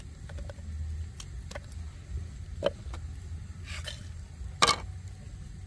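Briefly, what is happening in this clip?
Knife chopping on a wooden cutting board.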